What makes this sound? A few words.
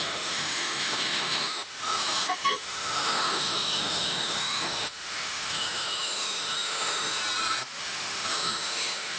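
angle grinder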